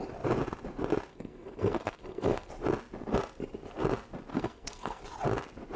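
Close-up crunchy chewing of a sugar-crusted food, the crackling crunches coming in a steady rhythm of about two to three a second.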